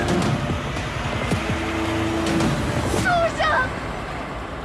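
A minivan's engine running as it pulls away, fading toward the end, with a woman's short pained cries about three seconds in.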